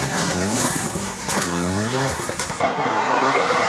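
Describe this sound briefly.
Rally cars racing past one after another on a tarmac stage, their engines revving high and dropping again and again with gear changes and lifts off the throttle.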